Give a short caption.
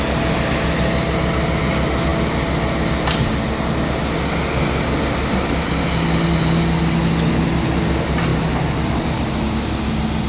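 Hitachi Zaxis 250LC-6 excavator's diesel engine running steadily.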